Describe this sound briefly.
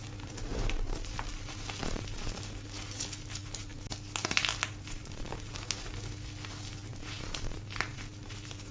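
Blocks of dyed gym chalk crushed and crumbled in bare hands.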